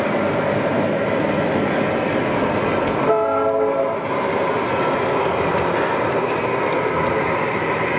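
Sound-equipped model of a Southern Pacific GE C44-9W diesel locomotive running past, its speaker playing a steady diesel engine sound over the rolling noise of the train on the track. About three seconds in, it gives one short chime-horn blast of several tones at once, lasting about a second.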